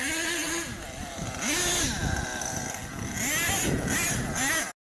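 Small nitro two-stroke engine of an RC monster truck revving in a series of throttle bursts, its pitch rising and falling with each blip. The sound cuts off suddenly near the end.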